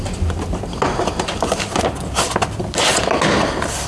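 CFMOTO UFORCE 1000's hard plastic side panel being pushed and worked by hand onto the cab pillar: a sharp knock about a second in, then a cluster of plastic clicks and knocks around three seconds in.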